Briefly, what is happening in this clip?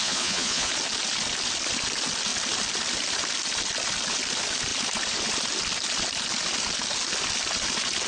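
Waterfall: water rushing steadily as it cascades over tiered rock ledges.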